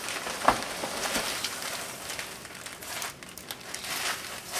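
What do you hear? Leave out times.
Loose foam packing peanuts and bubble wrap being rummaged through by hand as a large bubble-wrapped boombox is lifted out of its shipping box: a continuous rustling and crinkling, dotted with many small clicks.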